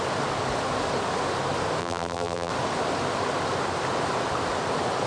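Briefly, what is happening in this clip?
Shallow river running over a rocky riffle: a steady, even rush of water.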